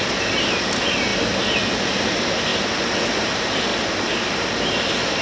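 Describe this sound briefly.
Steady rushing background noise, even and unchanging.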